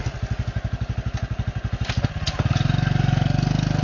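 Motorcycle engine running with an even, pulsing putter, then becoming louder and smoother about two-thirds of the way through.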